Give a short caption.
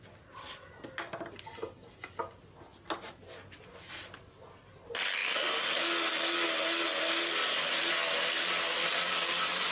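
Electric angle grinder with a sanding disc sanding a wooden axe handle.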